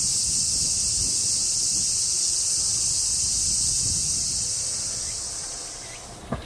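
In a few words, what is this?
cicada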